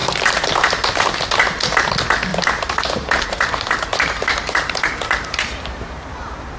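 Audience applauding. The claps fall into an even beat of about three a second and stop about five and a half seconds in.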